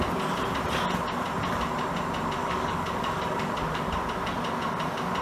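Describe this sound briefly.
Lesslie Locke spinner ceiling fan running steadily on its highest speed, its motor humming and blades moving a lot of air, with a faint regular pulsing.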